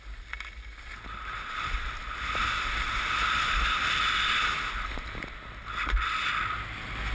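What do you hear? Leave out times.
Rushing, scraping hiss of gliding down a groomed ski run over packed snow, recorded by a GoPro, with low wind rumble on the microphone.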